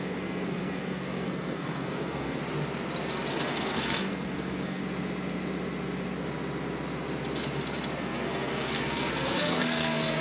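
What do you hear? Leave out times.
Tractor engine running steadily while powering a pump that moves slurry through a hose.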